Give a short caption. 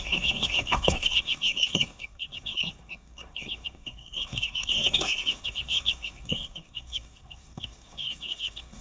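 Baby chicks peeping.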